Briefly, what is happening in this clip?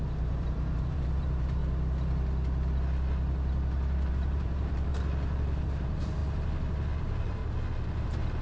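Semi-truck's diesel engine and road noise while driving: a steady low drone, with faint whines that rise and fall in pitch over it.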